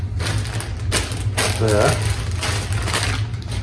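Small accessory parts and their packaging handled on a workbench: a series of short clicks, rattles and rustles, over a steady low hum.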